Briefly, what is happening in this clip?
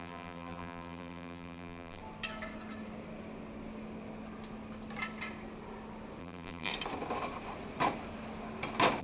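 Metal spoon and fork clinking against a steel sauté pan as pasta in cream sauce is stirred and tossed over a gas burner.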